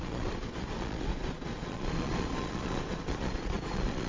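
Yamaha XJ6's inline-four engine running steadily while the motorcycle rides along at road speed, mixed with heavy rushing wind noise on the microphone.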